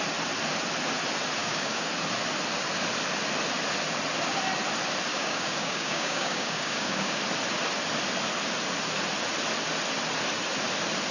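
Cedar Falls waterfall pouring into its pool: a steady, even rush of falling water with no change.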